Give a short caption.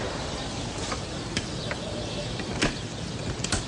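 Steady background noise broken by a few sharp knocks or clicks.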